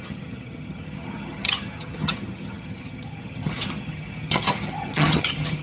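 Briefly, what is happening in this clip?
Household door or cupboard being handled: a scattered series of knocks and clunks.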